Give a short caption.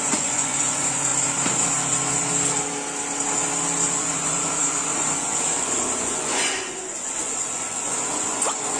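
Richpeace single-head quilting machine running, its sewing head stitching a mattress panel: a steady mechanical hum with a constant high whine.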